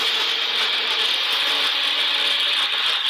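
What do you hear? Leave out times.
Personal bullet-style blender running with its cup pressed down onto the motor base, whirring and grinding through celery, kale and juice.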